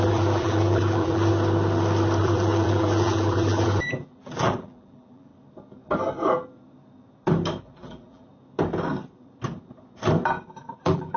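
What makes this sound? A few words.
kitchen appliance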